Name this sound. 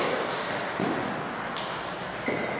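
table tennis ball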